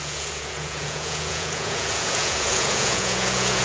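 Wind rushing over the microphone and water splashing from a boat under way, growing gradually louder, with the low steady hum of a motorboat engine underneath.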